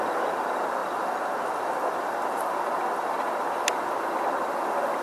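Steady rushing background noise with no bird calls, and a single faint click about three and a half seconds in.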